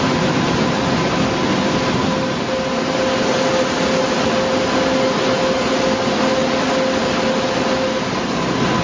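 Röders CNC machining centre grinding under coolant: a steady hum and spray of coolant with a high, even spindle tone. One of the tones drops out about eight seconds in.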